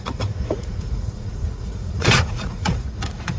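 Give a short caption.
Plastic dashboard trim bezel of a 2007 Ford Focus being pried loose with a screwdriver and pulled off: scattered clicks and scrapes from the plastic clips and tool.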